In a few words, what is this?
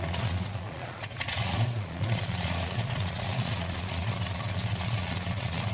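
truck engine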